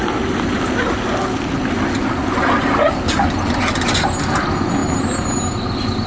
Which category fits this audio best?
Sound effects > Vehicles